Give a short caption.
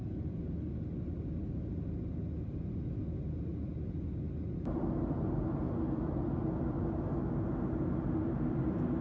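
Jet engine and airflow noise heard from a window seat inside a Boeing 737 cabin, in several short clips joined with abrupt cuts: a low rumble.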